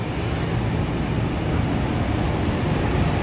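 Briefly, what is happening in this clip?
A train passing.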